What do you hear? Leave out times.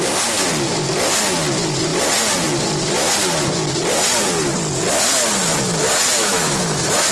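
Ducati Desmosedici MotoGP racing bike's V4 engine, warmed up on the stand and revved in a steady run of quick throttle blips.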